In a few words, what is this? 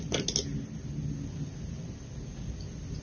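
makeup palette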